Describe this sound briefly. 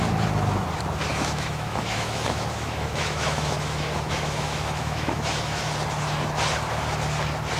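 An engine running steadily at a low hum.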